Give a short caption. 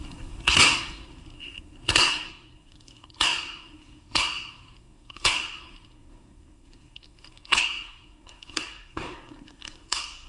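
Tin snips cutting galvanized chicken wire (poultry netting).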